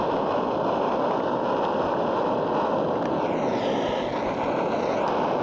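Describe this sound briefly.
A steady rushing noise, even throughout.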